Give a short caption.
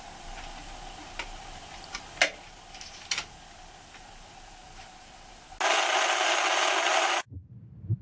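A burst of loud video static.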